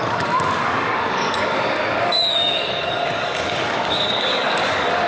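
Referee's whistle blowing a few short, high blasts from about two and a half seconds in, stopping play, over a steady din of voices in a gymnasium.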